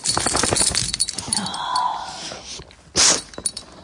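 Metallic jingling and clinking for about a second and a half, then a short, steady whine and a sharp burst of noise near the end.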